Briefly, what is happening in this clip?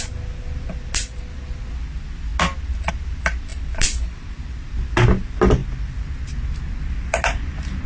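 Solar bug zapper's high-voltage grid sparking as a screwdriver tip touches it: about a dozen sharp snaps at irregular spacing, some much louder than others. The sparking is the sign that the zapper is working.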